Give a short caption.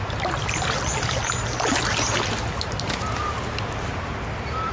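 Kayak paddle strokes splashing, with water trickling and sloshing off the paddle blades along the hull.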